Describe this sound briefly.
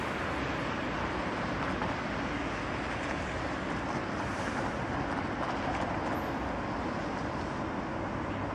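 Steady rumble of vehicle traffic.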